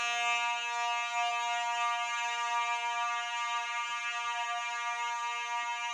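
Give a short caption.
Fire alarm horn sounding a steady, loud, buzzing tone.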